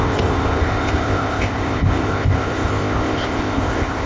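Steady low electrical hum and hiss, with faint soft thumps and clicks from a baby raccoon scrambling about on a towel, two of the thumps about two seconds in.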